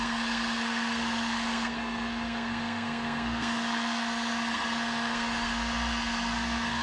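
Electric heat gun running, its fan blowing with a steady hum, while it shrinks heat-shrink tubing onto crimped cable lugs. Near the end the hum starts to fall in pitch as the gun winds down.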